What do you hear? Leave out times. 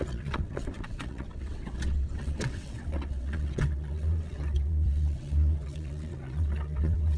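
Jeep Wrangler being driven along a snow-covered gravel road, heard from inside the cab: a continuous low engine and tyre rumble, broken by frequent short knocks and rattles from bumps.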